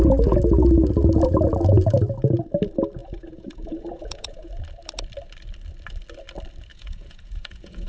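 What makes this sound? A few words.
water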